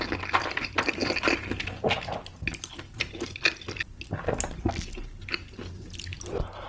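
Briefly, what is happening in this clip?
Close-miked slurping and chewing of spicy stir-fried instant noodles.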